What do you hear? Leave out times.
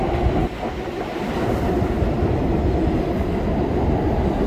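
R160 New York City subway train running into the station along the platform, with loud steady wheel-on-rail noise and clatter. Later, the traction motors' whine falls in pitch as the train slows.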